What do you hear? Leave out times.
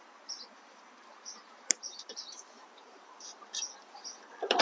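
Hands working a car's engine-bay wiring harness and its plastic connector into place: faint rustling and light taps.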